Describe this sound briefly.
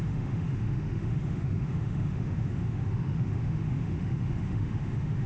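Steady in-flight cabin noise of a Boeing 777 airliner: an even low rumble of engines and airflow that does not change.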